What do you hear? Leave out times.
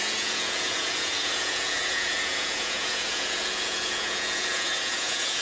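Electric pressure washer running over the steady hum of its pump.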